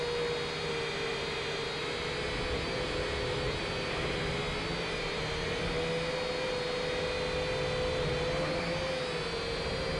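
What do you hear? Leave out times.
M:TECH Sky Drone Plus quadcopter's motors and propellers whining steadily, the pitch wavering slightly up and down as the throttle shifts in flight.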